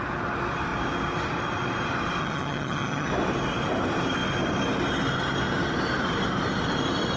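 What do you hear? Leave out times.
Metro-North M8 electric multiple-unit train pulling into an underground platform.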